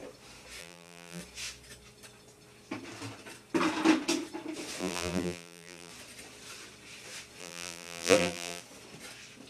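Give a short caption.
Kitchen prep: a knife scraping carrots, among irregular clicks, knocks and clatter of utensils and dishes.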